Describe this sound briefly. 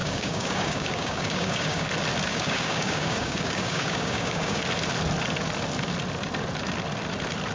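Heavy rain falling steadily on a car's roof and windshield during a thunderstorm, heard from inside the car as a dense, even hiss.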